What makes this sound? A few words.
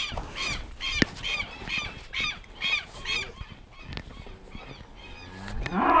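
cattle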